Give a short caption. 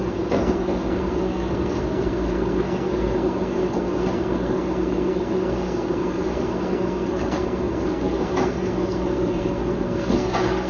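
Microwave oven running, heating water: a steady hum from its fan and magnetron.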